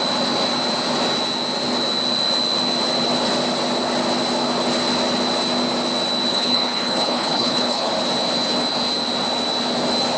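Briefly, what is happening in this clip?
Monolayer blown-film extrusion line running steadily: an even machine hum and rushing air, with a constant high whine over it.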